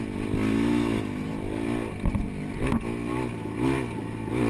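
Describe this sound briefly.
Dirt bike engine revving up and down over and over as it is ridden.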